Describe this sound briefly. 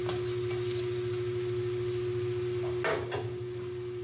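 Kitchen clatter of metal pots and utensils over a steady hum.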